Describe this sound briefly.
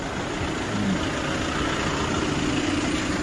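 Road traffic ambience: cars running and passing close by, with indistinct voices of people nearby.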